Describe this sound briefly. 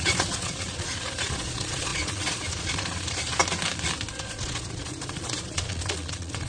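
Minced garlic frying in oil in a wok, stirred with a spatula that taps and scrapes against the pan.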